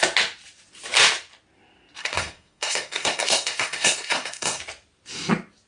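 Deck of oracle cards being shuffled by hand: runs of quick papery clicking with short pauses between, and one sharper slap about half a second in.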